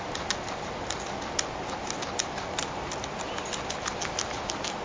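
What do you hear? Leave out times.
Guinea pig chewing sweet potato leaves.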